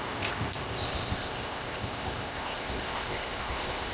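Two small clicks under a second in, the second one sharp, followed by a brief soft hiss; otherwise faint, steady room noise.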